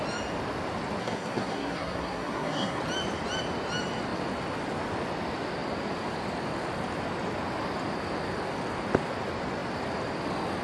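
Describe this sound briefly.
Blue bird-of-paradise calling.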